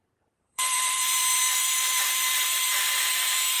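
Trim router running and cutting wood along a straightedge guide: a loud, steady high whine over cutting noise that starts suddenly about a second in and breaks up briefly near the end.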